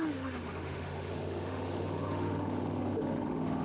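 A steady, low engine-like hum that grows slowly louder, just after a drawn-out falling vocal glide, like a yell, dies away about a third of a second in.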